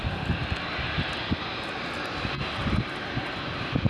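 Boeing 787-9 turbofan engines running steadily at taxi thrust, a continuous jet hiss, with irregular low thumps of wind buffeting the microphone.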